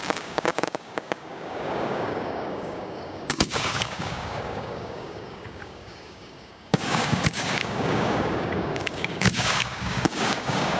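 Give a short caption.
Aerial fireworks display: a rapid barrage of shell bursts and sharp cracks.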